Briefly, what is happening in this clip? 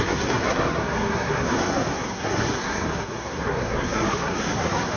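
Continuous loud rush of wind over the camcorder microphone, mixed with snowboards sliding and scraping over snow as riders descend the slope.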